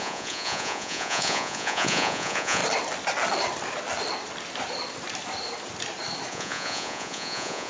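Hoofbeats of a horse moving over the arena's dirt footing, thickest about one and a half to three seconds in. A faint high chirp repeats evenly about twice a second throughout.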